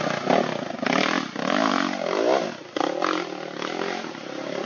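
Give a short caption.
Enduro dirt bike engine revving up and down in quick surges under load.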